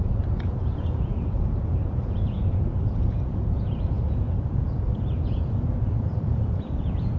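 Steady wind rumble on the microphone, with birds chirping intermittently in the background.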